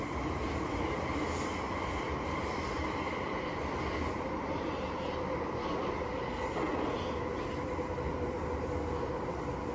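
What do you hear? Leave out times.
Hong Kong MTR M-train electric multiple unit running, heard from inside the carriage: a loud howl of several whining tones that slowly fall in pitch over the rumble of the car.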